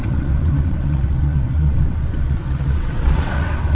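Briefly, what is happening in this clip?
Steady low rumble of road and engine noise inside a moving road vehicle.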